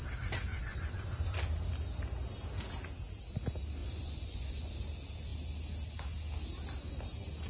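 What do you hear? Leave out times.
Steady, continuous high-pitched insect chorus droning without a break, with a few faint clicks and rustles.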